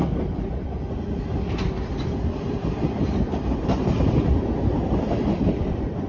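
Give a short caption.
Freight train cars rolling past close by.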